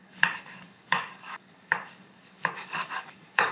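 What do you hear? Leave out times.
Chef's knife slicing through a block of tempeh and knocking down onto a wooden cutting board.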